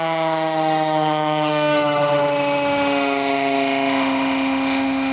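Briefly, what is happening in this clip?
Seagull Spitfire RC warbird's DLE 35cc single-cylinder two-stroke petrol engine running in flight overhead, its pitch sliding down and back up as the plane passes and turns.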